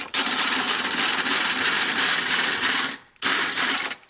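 DeWalt cordless drill boring through a car's painted sheet-metal body panel with a twist bit. It runs steadily for about three seconds from just under half a second in, stops, then runs in two short bursts.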